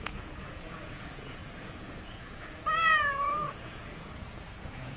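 A domestic cat meows once, a single call of just under a second that rises and then falls in pitch, about three seconds in.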